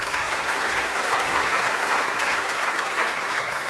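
Audience applauding, the clapping starting abruptly and holding steady.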